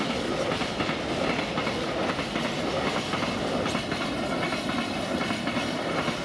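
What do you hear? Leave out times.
A 060-DA (LDE2100) diesel-electric locomotive's horn sounding.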